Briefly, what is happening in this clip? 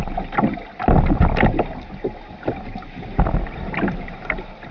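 Underwater sound of a capsized sea kayak, heard through a deck-mounted camera housing: muffled water sloshing and irregular knocks as the paddler thrashes and swims out of the boat.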